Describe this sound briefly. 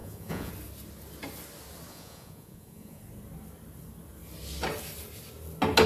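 Spatula and flat tawa being handled on a gas stove burner: a few short knocks and clanks.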